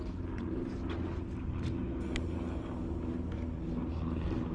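A motor running steadily with a low hum, with a few light clicks over it.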